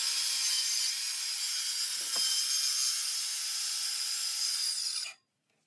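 Circular saw cutting across a pine board, the blade running steadily through the wood with a constant motor tone under it; the sound cuts off suddenly about five seconds in, and a single short tick follows.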